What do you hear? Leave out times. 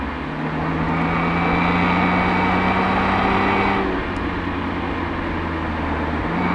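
Toyota Altezza's 1G-FE 2.0-litre straight-six through an Apexi aftermarket exhaust, heard from close behind at the rear bumper. It starts at a quiet idle.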